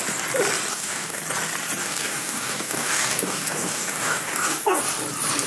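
Dry vermicelli crackling and rustling as hands break and crumble the strands in a steel bowl, a steady dry crunching.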